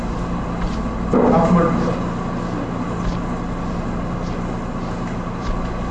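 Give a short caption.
A steady low electrical or mechanical hum with a faint higher whine over a constant background noise.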